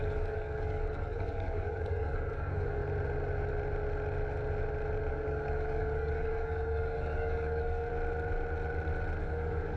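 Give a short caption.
BMW K1600 GTL's inline-six engine running at road speed, its pitch rising and falling gently with the throttle through the bends, under heavy wind noise on the mounted camera's microphone.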